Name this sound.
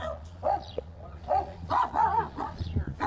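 dog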